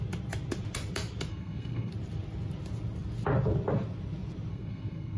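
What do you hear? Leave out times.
Kitchenware being handled: a few light clicks.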